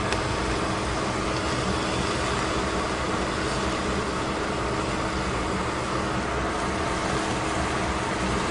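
Steady hiss and hum of a steel pot of pork and cabbage heating on the stove, with a faint steady tone and the odd small tick.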